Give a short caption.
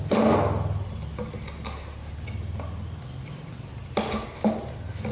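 A baby monkey's hands knocking and patting on a milk-formula can.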